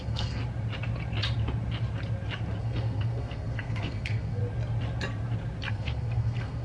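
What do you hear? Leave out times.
Eating sounds at close range: chewing and mouth noises with scattered small clicks of cutlery and fingers against plates, over a steady low hum.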